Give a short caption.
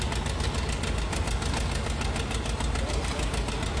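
John Deere 720 diesel's two-cylinder engine working under heavy load as it pulls a sled.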